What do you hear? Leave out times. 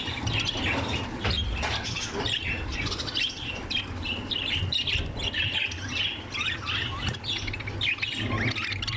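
A large flock of budgerigars in a breeding aviary, chattering and warbling continuously. Many short chirps and squawks overlap without pause, over a low steady hum.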